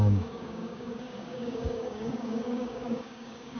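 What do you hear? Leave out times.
A honeybee colony buzzing in an open hive: a steady hum of many wingbeats.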